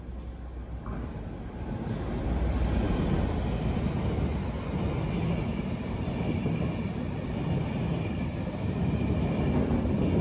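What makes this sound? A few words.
passenger train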